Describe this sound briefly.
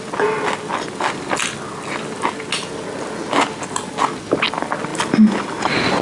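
Close-miked chewing and biting of food: wet mouth clicks and smacks with a few crunches, irregular and continuous.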